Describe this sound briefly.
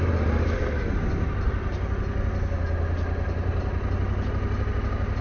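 Yamaha Ténéré 700's parallel-twin engine running steadily at low revs as the motorcycle is ridden at walking pace through tight figure-eight turns.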